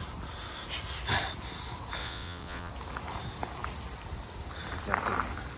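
Steady shrill insect chorus, a continuous high-pitched tone. A couple of soft rustles come about a second in and again about four and a half seconds in.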